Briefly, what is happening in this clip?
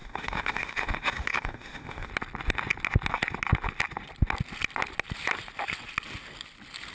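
Rustling, scraping and knocking of a collar-mounted camera against a long-haired dog's fur and chest as she moves about, in dense irregular clicks.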